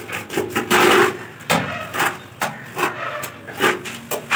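Wet cement mortar being scooped and scraped out of a bucket and put on the back of a ceramic wall tile: a run of short, irregular scraping strokes.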